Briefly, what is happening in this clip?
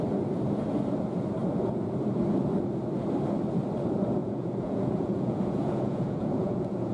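Keihan electric commuter train running along the tracks in the station.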